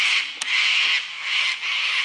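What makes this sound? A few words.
cicada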